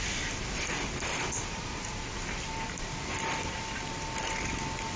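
Small tits calling close by at a garden feeder: four short, high, downward-sliding notes, two about half a second in and two more past the middle, each over a brief burst of noise.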